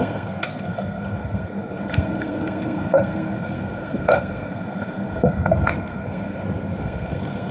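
A wooden rolling pin rolling papad dough thin on a wooden board, with scattered light knocks of the pin against the board and clinks of the roller's bangles. The two loudest clinks come about three and four seconds in.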